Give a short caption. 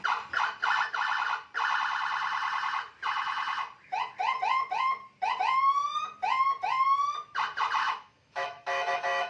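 Custom police-escort siren fitted to a Honda PCX scooter, switched through its tones one after another: a fast warble, runs of quick rising whoops, and a slow wail that climbs, holds and falls, with short breaks as the mode changes.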